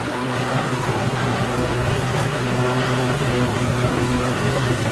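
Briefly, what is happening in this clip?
Eight-wheeled trial truck's diesel engine working hard under load, its speed wavering with the throttle.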